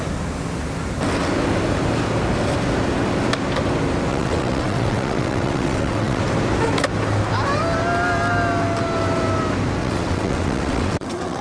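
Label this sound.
skateboard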